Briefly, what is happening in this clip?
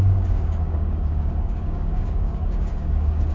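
Car driving, heard from inside the cabin: steady engine and road noise, with a low engine hum that steps up and down in pitch several times.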